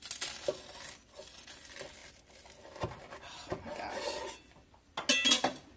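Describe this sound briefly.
Chef's knife cutting through a butter-toasted Texas toast patty melt.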